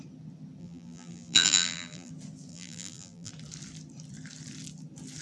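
A metal spoon clinks sharply against a glass bowl with a brief ring, the loudest sound, a little under one and a half seconds in. It then stirs and scrapes through a thick, wet chopped-vegetable pakora batter in a run of short squelching strokes. A low steady hum runs underneath.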